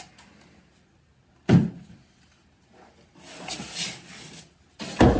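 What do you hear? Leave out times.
Long cleaning pole rubbing and scraping against wooden ceiling beams in several rough strokes.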